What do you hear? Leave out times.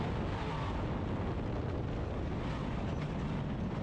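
Trophy Truck's engine running hard at high revs under a steady rush of noise, heard from inside the cab.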